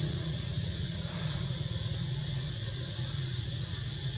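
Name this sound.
engine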